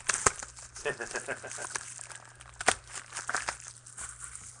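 Plastic wrapping being torn and crinkled off a box of trading cards, heard as a string of sharp, irregular crackles and clicks.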